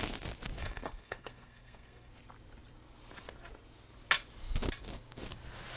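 Handling noises from a framed print and its white mat board: scattered light clicks and taps as fingers work at the frame's edge, with one sharp click about four seconds in and a couple of dull thumps just after. A steady low hum runs underneath.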